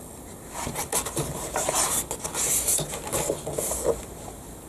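Glossy magazine pages handled and turned by hand: a few soft paper rustles and crackles between about one and four seconds in.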